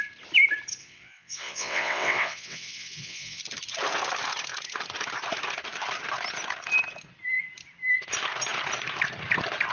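Hands swishing and rubbing a potful of giant land snails in water: wet splashing with the shells knocking together, in two long stretches. A bird chirps a few times at the start, and a short whistle is heard in the pause between the two stretches of washing.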